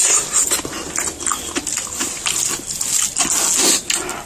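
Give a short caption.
Close-up eating sounds of a man eating rice, chicken curry and raw vegetables by hand: many short wet mouth smacks and chews, with a few longer crunchy chewing spells.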